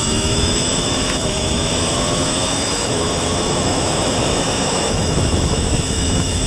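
Sport motorcycle engine at full throttle, heard onboard under heavy wind rush, its pitch rising hard as the bike accelerates. It shifts up from second to third about one and a half seconds in, then climbs again.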